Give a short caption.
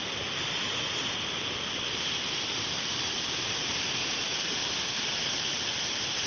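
Heavy flow of water spilling over a concrete reservoir overflow and splashing onto rocks below: a loud, steady rush.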